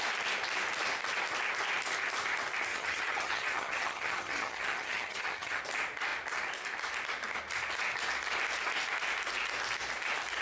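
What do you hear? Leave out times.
Audience applauding, many hands clapping together at an even level.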